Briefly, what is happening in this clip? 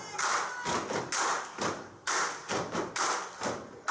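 Body percussion by a whole choir in unison.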